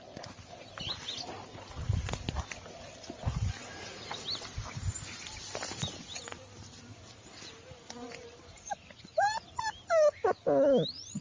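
Footsteps on a gravel path, then a young puppy whimpering in a run of high, falling whines near the end.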